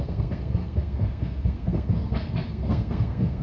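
Moving passenger train heard from inside the carriage: a steady low rumble of wheels on the track, with irregular clicks and rattles that come thickest between about two and three seconds in.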